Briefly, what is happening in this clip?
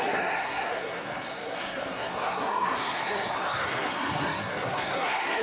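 A basketball being dribbled on a hardwood gym floor, with many overlapping voices from the crowd in the stands echoing through the large gym.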